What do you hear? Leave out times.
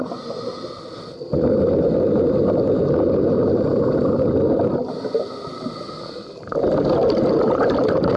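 Scuba diver breathing underwater through a regulator.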